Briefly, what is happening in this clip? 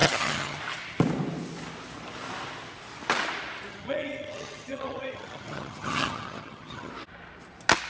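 Ice hockey goalie's skate blades scraping across the ice in repeated pushes and slides, with several sharp knocks scattered through.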